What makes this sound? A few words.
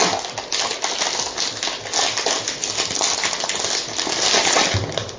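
foil wrapper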